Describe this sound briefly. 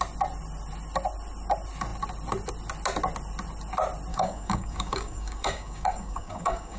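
Irregular light clicks and taps of a loom hook and rubber bands against the pins of a plastic loom, a few clicks louder than the rest, as bands are looped up along the row.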